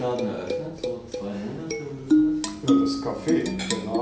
bonifazius, bürknerstr. - kalimba
bonifazius, trödel u. antikes, cafe. klanginventur im laden vorgefundener gegenstände und instrumente. wird fortgesetzt / rummage store, sound inventory, to be continued
17.11.2008 15:00 kalimba mit kürbis, anschliessend gekauft. andrzej (inhaber) spricht mit gästen / kalimba with pumpkin, owner talks to his guests
Berlin, Deutschland, 17 November 2008, 15:00